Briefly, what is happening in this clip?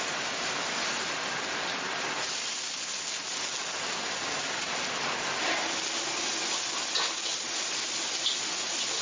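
Noodles and liquid sizzling in a carbon-steel wok over a strong gas flame: a steady loud hiss throughout.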